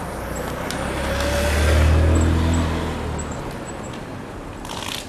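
A motor vehicle passing close by: its low engine hum swells to loudest about two seconds in, then fades away.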